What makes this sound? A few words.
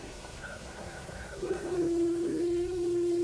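rooster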